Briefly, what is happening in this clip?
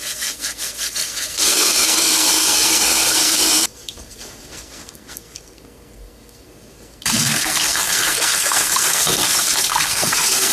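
A lemon being scrubbed by gloved hand with baking soda and coarse salt over a stainless steel bowl, alternating with long stretches of a kitchen tap running and splashing into the bowl.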